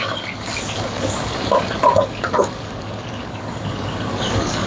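Sliced onions frying in hot oil in a kazan: a steady, even sizzle that swells slightly near the end.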